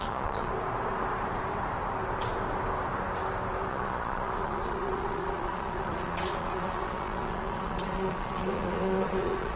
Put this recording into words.
some crack under the bridge. bumbkebees fly to the crack...